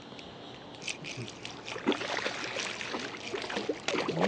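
A small fish splashing and thrashing at the water's surface as it is reeled in on a spinning reel: a run of quick, irregular small splashes and clicks. A short hummed voice sounds near the end.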